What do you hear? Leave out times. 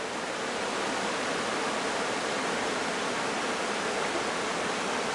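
Shallow river running over rocks in riffles and small rapids: a steady rush of water.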